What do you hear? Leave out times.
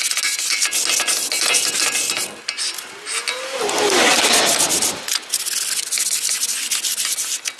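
A 2014 Toyota Fortuner's front brake rotor being hand-sanded with 120-grit sandpaper.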